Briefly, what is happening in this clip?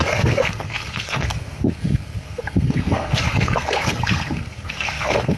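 Shallow muddy water sloshing and splashing irregularly as hands and bare feet grope through it and the mud beneath.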